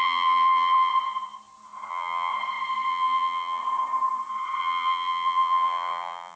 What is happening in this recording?
Ghostly C Note
A recording of a piano playing a C note, paulstretched into an ambient soundscape.
ambient, C, ghost, ghostly, note